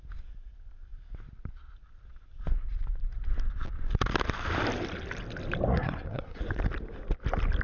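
Wind rushing over the microphone during a cliff jumper's free fall, then a splash as the body plunges into the lake about three and a half seconds in, followed by muffled underwater bubbling and gurgling.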